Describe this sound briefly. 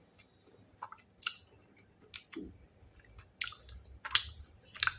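A person chewing hard, oven-baked clay: faint, irregular crisp crunches and mouth clicks.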